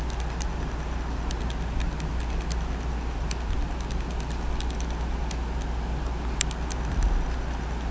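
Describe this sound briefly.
Steady low rumble of room noise picked up by a compact camera's built-in microphone.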